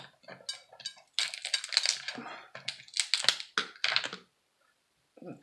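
Cooked crab shell being cracked and pulled apart by hand: a quick run of sharp crackles and snaps lasting about four and a half seconds, then stopping. A short closed-mouth "mm" comes at the very end.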